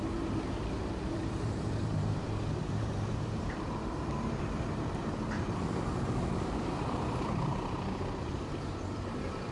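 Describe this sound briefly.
Diesel-electric locomotive hauling a passenger train as it approaches.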